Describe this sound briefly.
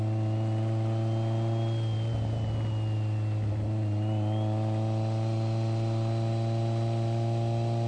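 Turbocharged Mitsubishi Lancer Evolution VII 4G63 four-cylinder, a big-turbo build of about 500 hp, heard from inside the cabin: it cruises at steady revs with a high turbo whine wavering above the engine note.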